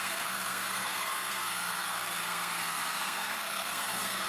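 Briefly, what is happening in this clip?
Table-mounted power saw ripping a thick wooden plank lengthwise, a steady cutting noise with the motor's hum underneath, going on without a break.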